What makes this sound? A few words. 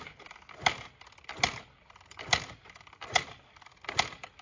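dirt bike kickstart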